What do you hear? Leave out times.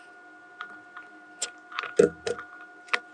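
Small clicks and knocks as a Raspberry Pi Zero W board with its header pins and alligator clip is handled, flipped over and set down.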